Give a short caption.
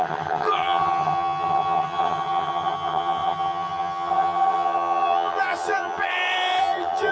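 A Brazilian TV commentator's drawn-out goal shout. A cry falls in pitch.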